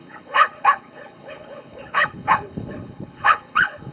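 A dog barking high-pitched double barks, three pairs about a second and a half apart, with fainter barks in between.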